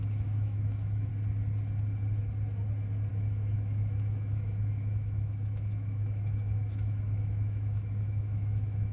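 Steady cabin noise of a jet airliner taxiing, heard from a window seat: a strong, even low hum with a thin steady whine above it from the engines at taxi power.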